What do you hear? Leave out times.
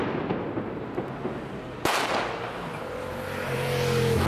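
Fireworks set off on the ground, spraying sparks.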